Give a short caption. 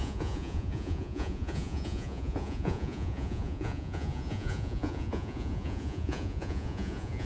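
Double-stack container cars rolling steadily past: a continuous rumble with the wheels clicking over the rail joints.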